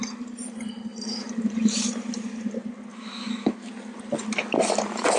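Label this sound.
boat motor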